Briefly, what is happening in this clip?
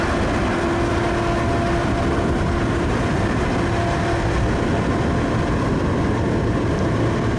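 Self-propelled forage harvester chopping maize: engine and chopping gear running steadily under load, with a constant whine over the heavy machine noise.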